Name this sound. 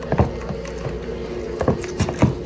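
spoon stirring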